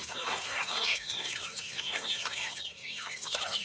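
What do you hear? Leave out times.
A flock of hens clucking over and over as they feed together, many short calls overlapping.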